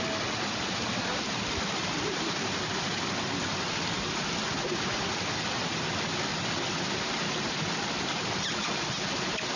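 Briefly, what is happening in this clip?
Small garden waterfall splashing over rocks into a stream.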